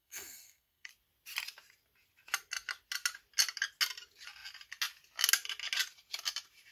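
Small plastic parts and wires of a mini UV nail dryer being handled: a quick run of light clicks and rattles that starts about one and a half seconds in as the fan and motor assembly is worked by hand. The fan is not running.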